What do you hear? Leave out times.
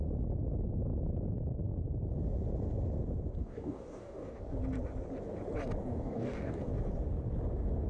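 Wind buffeting the microphone in a steady low rumble.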